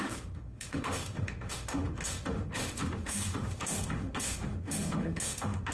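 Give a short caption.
Irregular sharp metallic clicks and clinks from bolts and hardware being worked by hand at a brake booster's firewall mounting.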